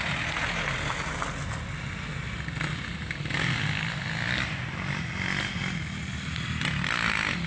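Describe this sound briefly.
Quad bike engine running and revving across a field, rising and falling in pitch, with a dirt bike's engine also running.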